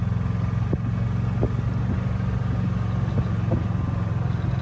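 Golf cart driving along at steady speed: a steady low rumble of motor and road noise, with a few light knocks.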